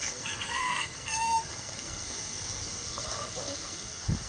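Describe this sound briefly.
Backyard chickens clucking and calling: a few short pitched calls.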